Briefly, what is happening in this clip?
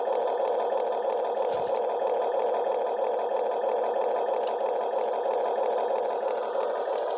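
Small electric motors and gearboxes of a Huina 1:14 RC excavator running, giving a steady, fast-fluttering buzzing whir as the arm and tracks move.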